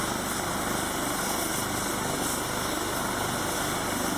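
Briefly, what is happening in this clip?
AgustaWestland AW139 helicopter running on the ground, its twin turboshaft engines and main rotor turning steadily at a constant pitch.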